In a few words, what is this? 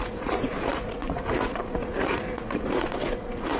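ice chewing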